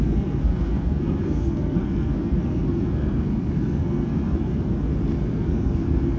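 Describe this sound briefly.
Cabin noise inside a Boeing 737-800 taxiing after landing: the steady low rumble of its CFM56 engines at idle and the airframe rolling.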